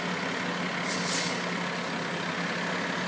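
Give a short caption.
Seagrave fire engine's diesel running steadily at low speed.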